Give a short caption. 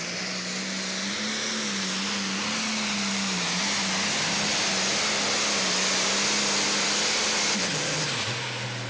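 Turbocharged diesel pulling tractor running at full throttle under load, its engine note holding steady with slight wavering under a strong high hiss.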